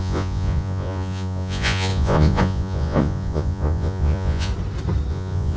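Knocks and clatter of a Toyota Tacoma's rear bumper assembly being lifted and pushed into place against the truck, the loudest cluster about two seconds in, over a steady low hum.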